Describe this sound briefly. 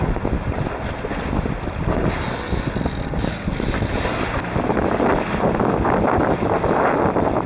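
Wind buffeting the microphone over water rushing and splashing along the hulls of a small trimaran under sail through choppy sea.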